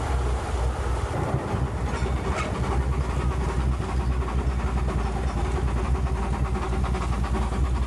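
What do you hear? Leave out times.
2-foot gauge park train running along its track, heard from on board: a steady rumble of wheels and running gear.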